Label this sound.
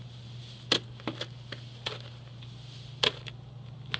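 footsteps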